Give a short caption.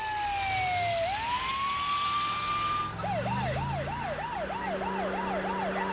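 Emergency-vehicle sirens.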